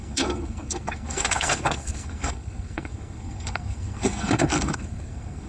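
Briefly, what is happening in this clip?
Irregular clicks and clatter of handling at the open air fryer basket.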